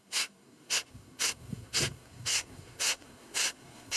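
A woman's short, sharp exhalations through the nose, seven in a row at about two per second, each pushed out by a quick pull-in of the diaphragm in a yogic cleansing breath.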